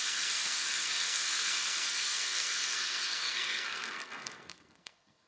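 Blackboxx Feuerkegel No. 2 silver volcano fountain spraying sparks with a loud, steady hiss. The hiss thins out and dies away about three and a half to four and a half seconds in as the fountain burns out, with a few crackles at the end.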